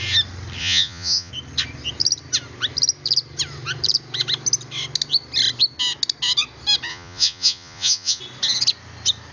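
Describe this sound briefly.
Long-tailed shrike singing a fast, varied run of sharp, high chirps and trills.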